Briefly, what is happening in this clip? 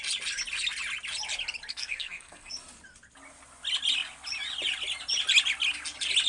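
A flock of budgerigars chattering and chirping in quick, busy bursts.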